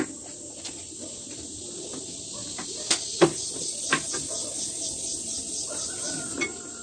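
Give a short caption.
Light knocks and clicks of a small wooden piece and a tape measure being handled and set down on the metal table of a miter saw, which is not running.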